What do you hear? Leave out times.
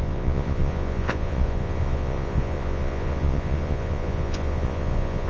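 C6 Corvette power convertible top raising, its mechanism running steadily with a few sharp clicks as the top unfolds and moves forward. Under it is the low, steady rumble of the idling LS2 V8.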